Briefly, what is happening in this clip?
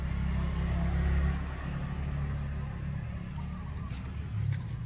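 A motor vehicle going past.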